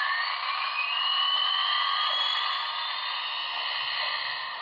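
Steam sound from the Broadway Limited Paragon 4 decoder played through the HO model locomotive's small speaker: a steady hiss with a whine that rises in pitch over about three seconds and then holds. It is the locomotive's turbo-generator spinning up as the headlight is switched on.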